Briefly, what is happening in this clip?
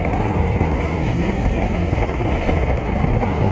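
Can-Am Maverick X3 XRS Max side-by-side driving along a rough dirt track.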